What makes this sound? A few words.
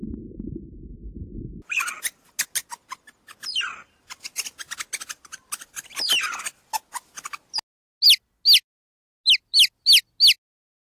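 chick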